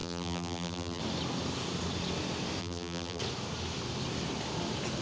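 Steady street noise of motorbike traffic on the road, with wind on the microphone.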